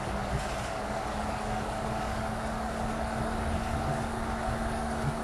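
Running sound inside a Yurikamome 7000-series rubber-tyred automated guideway transit car with thyristor phase control: a steady hum over the constant rumble of the car running along the guideway.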